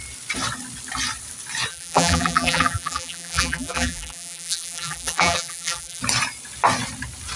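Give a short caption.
Slotted spatula stirring and scraping small fish frying in a pan of oil, in irregular strokes, over a soft sizzle from the oil on lowered heat.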